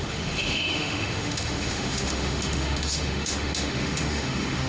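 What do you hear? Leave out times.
Street traffic rumbling, with vehicles passing and the low hum swelling several times.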